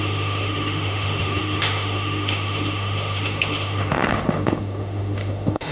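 A metal spoon spreading wet green chili sambal over chicken on a plate: soft wet scrapes and a few light clicks, then several sharp knocks of the spoon against the plate about three and a half seconds in. A steady low hum runs underneath.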